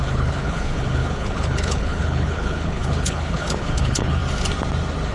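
Vehicle engine running steadily, heard from inside the cab, with a handful of sharp ticks scattered through the second half.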